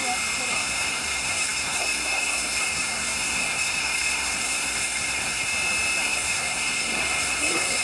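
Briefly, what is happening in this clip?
Jet turbine of the Aftershock jet-powered drag vehicle running steadily at the starting line: a constant high whine over a steady rush of exhaust noise, with crowd chatter underneath.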